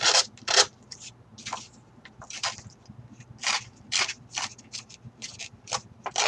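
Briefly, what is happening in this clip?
Hands rubbing and rustling layered patterned paper and cardstock in many short, separate strokes.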